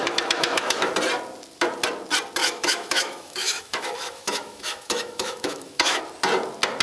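A metal spatula scraping and clacking against a flat-top griddle in quick repeated strokes as it chops and scrambles eggs, with the eggs sizzling as they fry on the hot steel.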